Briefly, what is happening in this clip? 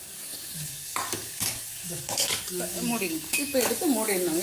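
A steel spoon clinks several times against a small steel cup as butter is dropped onto a hot lump of charcoal, which sizzles with a faint hiss.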